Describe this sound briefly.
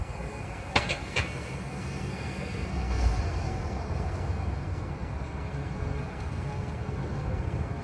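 City road traffic: a steady low rumble of vehicles.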